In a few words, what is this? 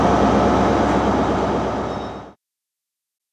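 train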